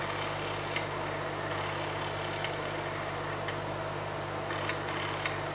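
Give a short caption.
CD-ROM drive's small stepper motor, driven in microsteps, running the laser pickup sled back and forth along its lead screw.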